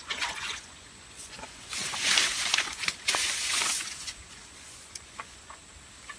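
Water sloshing and splashing in a shallow, weedy pool among water hyacinth, in two spells: a short one just after the start and a louder one lasting about two seconds from about one and a half seconds in, with small ticks in between.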